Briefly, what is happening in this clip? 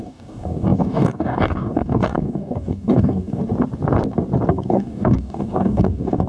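Gusty wind buffeting the microphone of a camera raised on a pole, with irregular knocks and rustles of handling as the pole is moved about.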